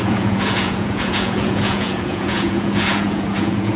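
Steady low electrical hum from a grid-tie wind-turbine inverter working under load, with an even rushing of storm wind behind it.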